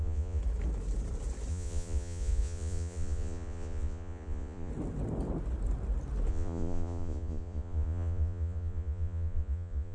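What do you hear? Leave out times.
Backfire Ranger X2 all-terrain electric skateboard riding along: steady heavy wind rumble on the microphone over road noise from the wheels, swelling and easing.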